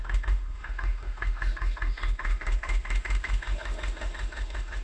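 Toy tractor running with a diesel-like engine chug, steady at about six beats a second.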